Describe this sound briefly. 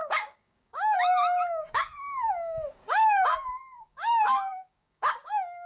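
Shih Tzu puppy howling along with a person's high, howling cries. Long drawn-out wails slowly fall in pitch.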